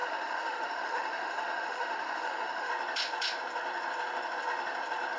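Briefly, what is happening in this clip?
HO-scale GE AC4400CW model's DCC sound decoder playing a diesel engine idling steadily through its small cell-phone speakers wired in series, thin and with little bass.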